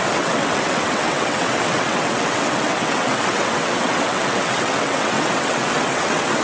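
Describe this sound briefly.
Manavgat Waterfall: the river pouring over a wide, low rock ledge in high winter flow, a steady, loud rush of water.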